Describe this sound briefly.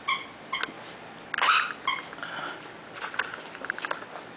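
Yorkshire terriers play-fighting, giving short bursts of high squeaky yips.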